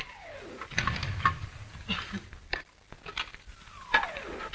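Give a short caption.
Incoming artillery shells whistling down, each a falling whistle.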